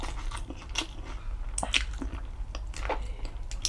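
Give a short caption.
Close-up chewing and biting of braised pork feet (balbacua): many short, irregular mouth and teeth clicks, with a steady low hum underneath.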